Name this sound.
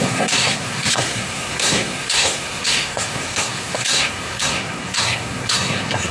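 cleaver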